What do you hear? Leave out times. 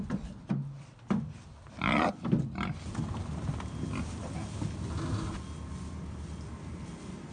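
Pigs grunting and squealing in irregular bursts.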